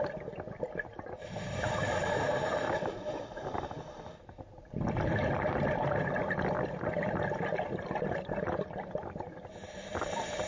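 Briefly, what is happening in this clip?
Scuba diver breathing through a regulator underwater: a short hiss on each inhale.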